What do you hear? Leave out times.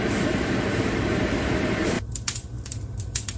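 Kitchen cooking sounds.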